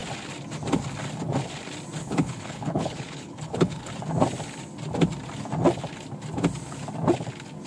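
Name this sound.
windshield wiper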